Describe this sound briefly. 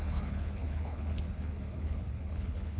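Street traffic dominated by the steady low hum of a heavy vehicle's engine running close by.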